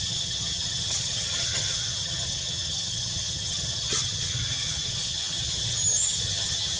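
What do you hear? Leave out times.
Steady high-pitched insect chorus droning without a break.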